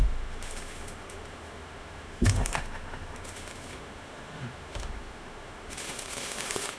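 Packaging and items being handled while unpacking a box: a dull thump at the start and another about two seconds in, scattered light clicks, and a stretch of rustling near the end.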